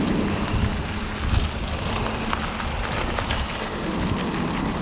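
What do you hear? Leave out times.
Wind noise on the microphone and the rattle of a bicycle being ridden, with small knocks throughout.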